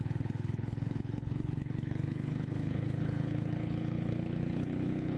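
Motorcycle engine running steadily under way, its note climbing a little through the middle as the bike picks up speed.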